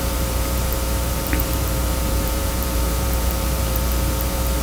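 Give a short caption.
Steady electrical hum with faint hiss, in the room tone of a recording's sound system.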